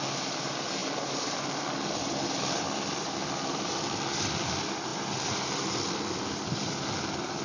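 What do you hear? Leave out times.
Helicopter hovering low over water, its rotor and engine running steadily and loudly while it dips and fills a hanging water bucket.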